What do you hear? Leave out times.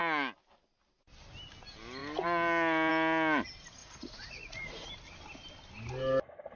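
Dairy cows mooing.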